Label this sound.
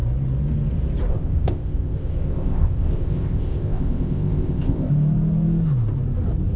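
car engine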